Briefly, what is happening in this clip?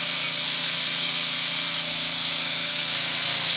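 Small 3.5 hp single-cylinder lawnmower engine running steadily, driving a permanent magnet alternator.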